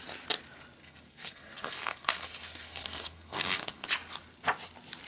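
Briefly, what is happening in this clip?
Pages of a hardcover book being turned by hand, a paper rustle and swish with each turn, several times over.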